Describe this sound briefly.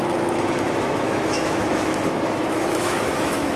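Fishing boat's engine running steadily under wind and water noise.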